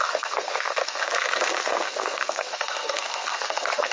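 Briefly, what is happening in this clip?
Utility knife blade scraping old silicone sealant off the roof around a stovepipe flue: quick, irregular scratching strokes.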